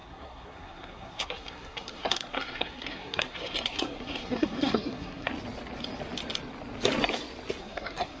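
Irregular clicks, knocks and scuffs with light metallic jingling from climbing gear and holds being handled, over a steady low hum. The loudest clusters come about four and a half seconds in and again about seven seconds in.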